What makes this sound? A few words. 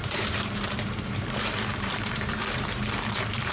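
plastic bag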